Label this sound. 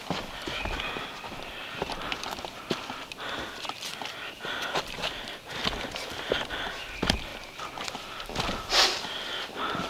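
footsteps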